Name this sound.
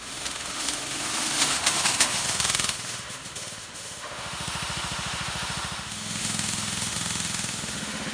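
engine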